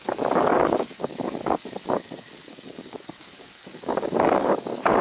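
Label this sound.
running water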